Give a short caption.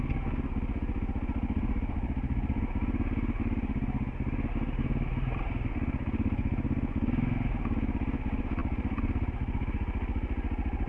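Off-road motorcycle engine running steadily as it climbs a rocky dirt trail, heard from a helmet-mounted camera, with a few short knocks from the rough ground.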